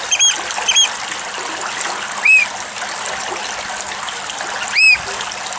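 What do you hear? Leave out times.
Eurasian oystercatcher calling: a quick run of short piping notes.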